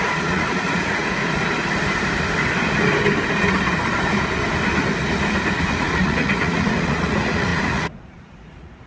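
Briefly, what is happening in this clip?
Coal train of hopper wagons rolling past at close range.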